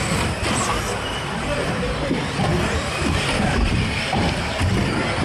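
Electric 1/10-scale 2WD RC buggies racing on an indoor track, a steady mix of motor and tyre noise with a few short thumps, under background voices.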